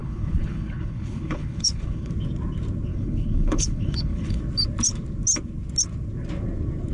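Nestlings in the nest giving short, high, thin begging peeps, about half a dozen spaced irregularly and mostly in the second half, over a faint low background rumble.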